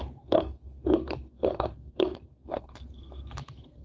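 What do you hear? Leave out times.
A person biting and chewing a thin white sheet with her mouth close to the microphone.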